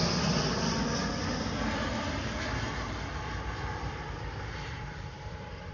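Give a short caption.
Airliner on its landing approach flying over.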